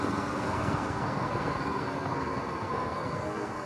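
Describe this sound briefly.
Electric dirt bike's motor and drivetrain whining over wind and tyre noise.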